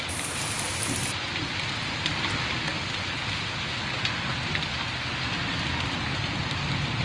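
Steady thunderstorm rain falling on the trees and yard, with a few sharp drop ticks.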